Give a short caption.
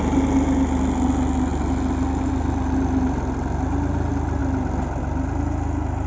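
New Holland 3630 TX Super tractor's three-cylinder diesel engine running steadily under load while dragging a back blade full of soil.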